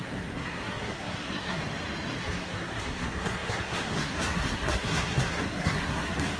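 Florida East Coast freight train's loaded container flatcars rolling past: a steady, heavy rumble of steel wheels on the rails, with light clicks over the rail joints in the second half.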